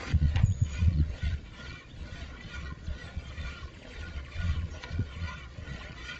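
A metal ladle stirring and scraping in an aluminium pot of milk, with low rumbles about half a second in and again about four and a half seconds in.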